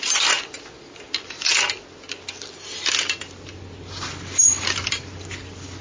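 Plastic clothes hangers scraping and clacking along a clothing rack rail as garments are pushed aside one by one, in four or five short scrapes about a second apart, with a sharp click about four and a half seconds in.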